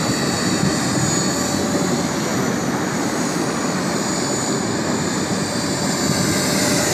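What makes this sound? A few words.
RC helicopter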